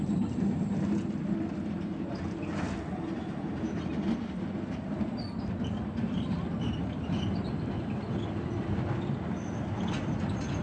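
Small children's roller coaster train running around its steel track: a steady, loud rumble of its wheels on the rails, with a few faint high squeaks in the middle.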